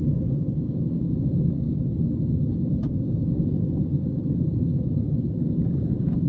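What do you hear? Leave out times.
Steady low rumble inside an airliner cabin during the climb after takeoff: engine and airflow noise heard through the fuselage, with a couple of faint clicks.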